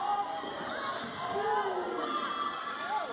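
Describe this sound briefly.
Basketball game in a gym: the ball bouncing on the hardwood court amid continual calls and shouts from players and spectators, all echoing in the hall.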